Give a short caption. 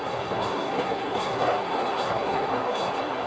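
Korail Mugunghwa passenger train's coaches rolling past with regular clickety-clack of wheels over rail joints.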